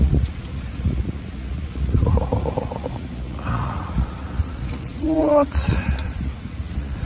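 Wind buffeting the microphone as a low rumble, with a few brief, indistinct voice sounds about two and a half and five and a half seconds in.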